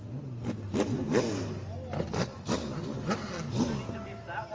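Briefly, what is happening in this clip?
Several wingless sprint car engines running hard together on a dirt oval, pitch rising and falling as the cars go through the turns.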